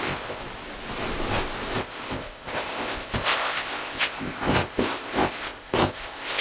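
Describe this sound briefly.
Rustling of a pullover parka's fabric as it is pulled off over the head and folded, in uneven swells, with a few light knocks.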